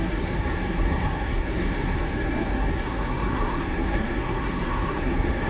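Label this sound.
water pump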